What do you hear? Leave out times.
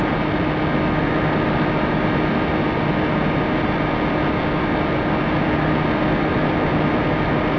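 Electric motor and propeller of an FPV model aircraft, heard through its onboard camera: a steady hum at constant throttle over a loud rush of wind noise.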